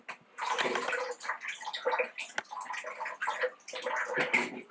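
Liquid pouring or gurgling, a steady sound that starts about half a second in and stops just before the end.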